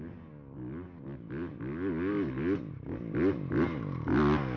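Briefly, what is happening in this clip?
Honda four-stroke motocross bike revving hard through the sand.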